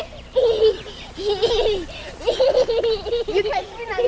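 A small child laughing in several short bursts.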